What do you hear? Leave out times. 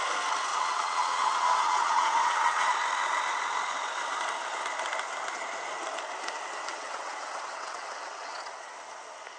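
O gauge model train running along the track, its wheels and gearing rattling with a steady whine.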